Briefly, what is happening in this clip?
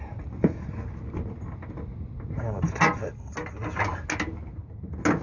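Scattered knocks, clinks and rustling of hand work on a pickup truck's sheet-metal fender and its bolts.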